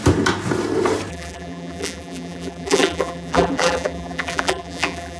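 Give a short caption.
Soapy sponge scrubbing the clear plastic water tank of an Arçelik Telve coffee machine, with knocks and clatter as the tank is turned over in the hands.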